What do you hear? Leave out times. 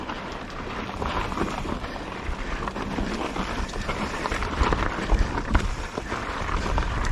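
Mountain bike being ridden over a rocky, gravelly trail: tyres crunching and the bike clattering with frequent knocks, with wind rumbling on the microphone.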